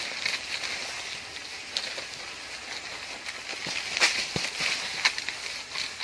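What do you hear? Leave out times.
Black plastic nursery bag crinkling and rustling as soil is pushed in and pressed down by hand.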